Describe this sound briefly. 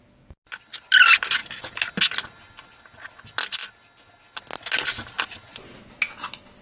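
A metal spoon clinking and scraping against a small ceramic bowl as dry powder (ground fenugreek and crushed camphor) is stirred. The loudest knocks.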